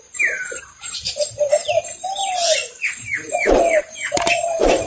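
Birds chirping, with many quick falling chirps and a wavering call. Near the end come a few sharp clicks over a steady ringing tone.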